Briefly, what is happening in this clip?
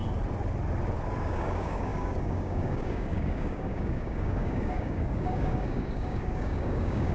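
Steady low rumble of road and wind noise from a vehicle driving along a busy road, with passing traffic.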